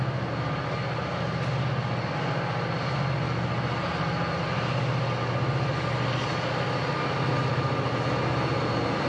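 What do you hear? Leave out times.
Three EMD diesel locomotives passing under heavy load, engines running hard with a deep steady rumble and a thin high whine on top, as they fight up a grade on slick, snowy rail. Wheels rolling on the rails follow as the tank cars go by.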